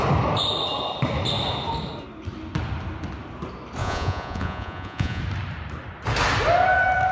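Basketballs bouncing on a hardwood gym floor during dunks, sharp knocks every second or so, with voices of people in the gym. About six and a half seconds in, a voice holds a long cry that falls in pitch at its end.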